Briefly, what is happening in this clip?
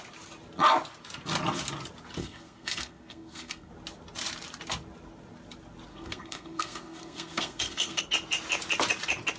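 American bully puppies play-fighting on a newspaper-covered floor.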